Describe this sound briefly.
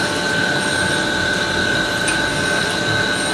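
Tool and cutter grinder running, its grinding wheel giving a steady high-pitched whine as a 45° chamfer bit's cutting edge is ground against it.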